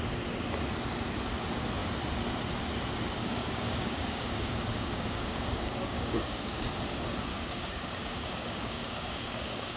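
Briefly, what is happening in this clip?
Ocean surf and wind on the microphone: a steady rushing noise with a strong low rumble.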